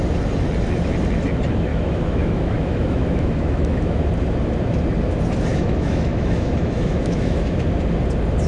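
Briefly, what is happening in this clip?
Steady low rumble of airflow and engine noise inside a Boeing 737-800 cockpit on final approach.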